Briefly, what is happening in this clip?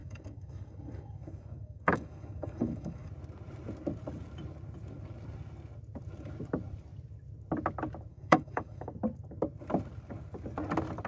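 Water sloshing against the hull of a small wooden outrigger boat, with irregular knocks and light splashes as a fishing net is handled over the bow, over a steady low rumble.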